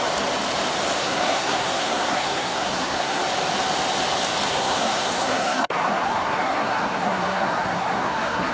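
Several model trains running on a layout: a steady rumble of wheels on the track with a faint motor whine. The sound drops out for an instant about five and a half seconds in.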